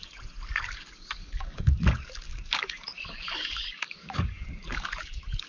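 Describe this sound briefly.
A kayak being paddled on calm water: paddle blades dipping, with water dripping and trickling off them in many small splashes. A few low thumps stand out.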